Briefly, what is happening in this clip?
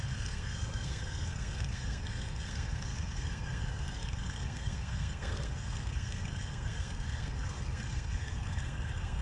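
Baitcasting reel being cranked to retrieve the lure.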